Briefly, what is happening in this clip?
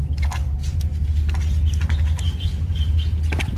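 Small birds chirping in short repeated calls over a steady low rumble, with scattered clicks and rustles from handling the plastic drone and its foam packaging.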